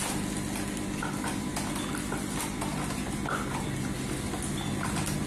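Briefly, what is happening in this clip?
Scattered light clicks and taps of a screwdriver and hard plastic parts being handled while a child's tricycle front basket is fitted, over a steady low hum.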